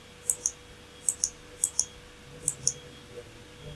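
Computer mouse button clicked four times, each click a faint quick double tick of press and release, roughly one click every two-thirds of a second, as numbers are entered on an on-screen calculator.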